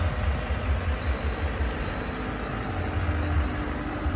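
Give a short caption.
Vehicle engine rumbling low and uneven, with a steady hiss of street noise over it.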